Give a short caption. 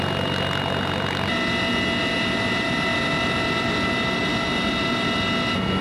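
Loud steady cabin noise inside a CH-53E Super Stallion heavy-lift helicopter in flight: a drone of engines and rotor with several steady high whining tones.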